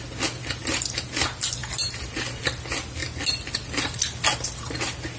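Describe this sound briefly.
A person chewing a mouthful of crisp raw celery salad, with faint, irregular crunching.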